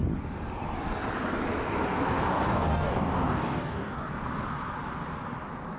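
A passing vehicle: a rushing noise that swells to its loudest about two and a half seconds in and then fades away, with low thumps and rumble on the microphone near the start.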